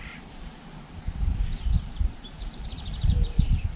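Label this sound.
songbird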